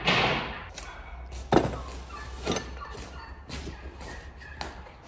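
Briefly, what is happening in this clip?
A wooden cutting board loaded with glass spice jars and bowls is set down on a table and its things are moved about.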